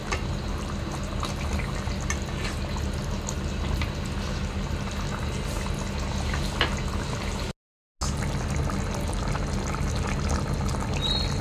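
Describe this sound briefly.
Tilapia fish curry simmering in a pan, its gravy bubbling with small faint pops over a steady low hum.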